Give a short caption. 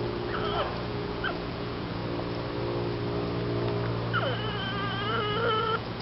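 A porcupine whining as it eats: two short falling squeaks.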